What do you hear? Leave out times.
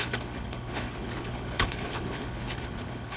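Plastic retaining clips of a Dell Latitude D430's LCD bezel popping loose as the bezel is pried off.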